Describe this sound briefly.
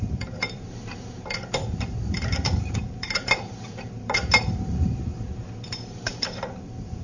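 Open-end wrench clinking against the metal check valve fitting on a waterjet intensifier's end cap as it is fitted and turned: about a dozen short metallic clinks, often in pairs, over a low background rumble.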